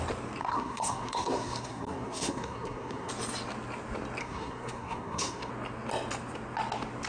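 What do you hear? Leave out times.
A person eating bibimbap: chewing.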